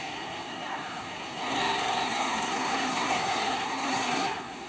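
Diesel engine of a rail-mounted crane running steadily, growing louder about one and a half seconds in and dropping back shortly before the end, as if revved up and then eased off.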